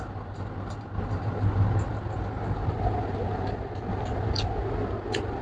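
Close-up eating sounds of a person chewing a mouthful of rice and pork: short wet clicks and smacks scattered through, over a steady low background hum.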